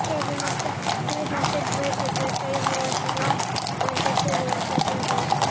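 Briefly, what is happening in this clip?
Hooves of a column of cavalry horses clip-clopping on an asphalt street at a walk: a continuous, irregular clatter of many hooves.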